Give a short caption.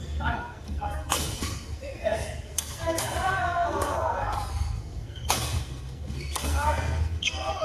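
Badminton rackets striking a shuttlecock: sharp hits at irregular intervals, echoing in a large hall, over a low steady hum and people's voices.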